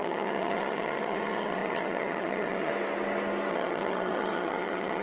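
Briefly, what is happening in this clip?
Lionel Legacy O-gauge model diesel train running on the layout: a steady mechanical hum with a few faint clicks.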